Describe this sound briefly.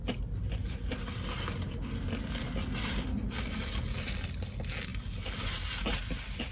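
Close-miked chewing and mouth sounds of a person eating, with scattered sharp clicks over a low steady hum.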